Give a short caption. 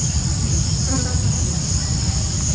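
Steady, high-pitched chorus of insects singing without a break, over a constant low rumble.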